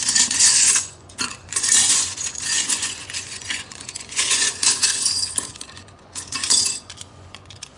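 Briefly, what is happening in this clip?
Loose plastic LEGO bricks clattering against each other and the bowl as a hand rummages through them, in repeated bouts with short pauses.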